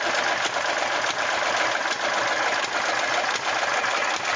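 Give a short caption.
Kohler engine of a Cub Cadet garden pulling tractor running steadily at idle with a rapid, even mechanical clatter, its carburetor idle being screwed down as low as it will go.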